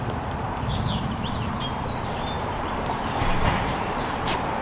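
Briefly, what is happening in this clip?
Small birds chirping now and then over a steady hiss.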